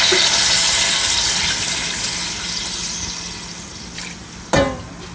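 Soaked chana dal and its water pouring into a pot of hot oil and taro, hissing and sizzling and fading away as the oil cools. A single sharp knock comes near the end.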